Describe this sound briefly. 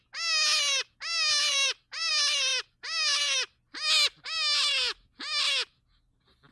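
Hare calling.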